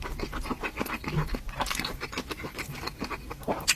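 Close-miked mouth sounds of a person chewing soft dumplings: a quick, uneven run of wet clicks, with a bite into another dumpling near the end.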